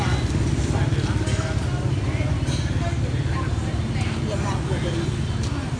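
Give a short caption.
Street-market traffic.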